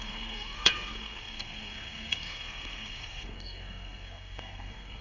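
Mustard-flower pakoras sizzling in hot oil in an iron kadhai while a metal slotted ladle turns them, with a sharp clink of the ladle against the pan about a second in. After about three seconds the sizzle drops down.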